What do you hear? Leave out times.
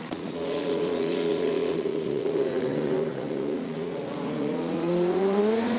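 Group C sports-prototype race cars passing at racing speed, one after another, their engine notes climbing and dropping as they accelerate and shift gear. The sound cuts abruptly a few times.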